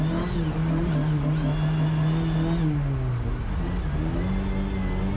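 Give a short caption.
Lada's four-cylinder engine heard from inside the cabin while drifting on ice: the revs climb and hold high, drop back.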